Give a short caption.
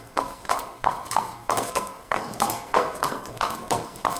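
Horse hooves clip-clopping at a walk on a concrete-block paved road.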